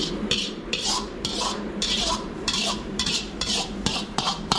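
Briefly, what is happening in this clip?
Noodles being eaten noisily from a big shared basin.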